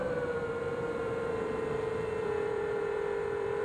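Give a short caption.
FPV quadcopter's brushless motors and propellers whining, recorded by the DJI Action 2 camera mounted on the quad, with wind rushing over its microphone.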